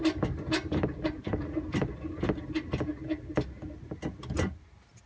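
A jack handle and extensions crank the spare-tire lowering screw (winch) of a 4th-generation Toyota 4Runner counterclockwise, lowering the spare tire: a rapid series of clicks, about four or five a second. The clicks stop about a second before the end.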